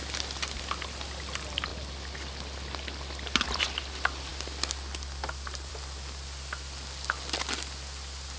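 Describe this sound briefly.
Chicken wings deep-frying in a wok of hot oil.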